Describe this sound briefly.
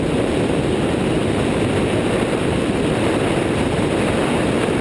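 Steady rush of wind and engine-and-propeller noise from an Airborne XT Tundra ultralight trike in cruising flight, heard through a camera mounted on its wing.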